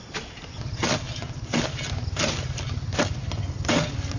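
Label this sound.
knocking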